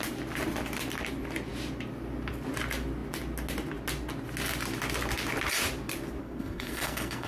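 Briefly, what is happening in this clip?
Handling noise: irregular small clicks and rustles.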